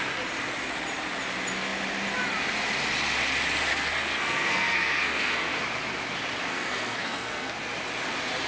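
Steady street traffic noise from passing motor vehicles, with indistinct voices in the background. A low engine hum swells slightly around the middle and fades again.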